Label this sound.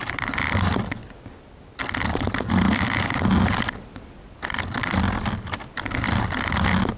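RC car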